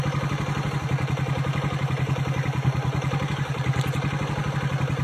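A small engine idling steadily, with an even, fast pulse.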